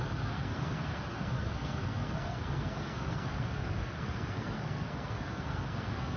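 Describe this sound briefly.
Steady city street ambience: a low, even hum of traffic.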